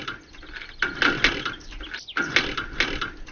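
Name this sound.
bird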